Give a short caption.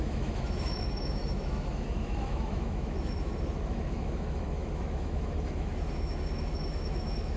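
A passenger train hauled by a G8 diesel locomotive: first a steady low diesel drone with faint high squeals as the coaches roll into the station.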